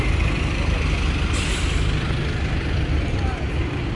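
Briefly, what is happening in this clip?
London buses and street traffic running steadily.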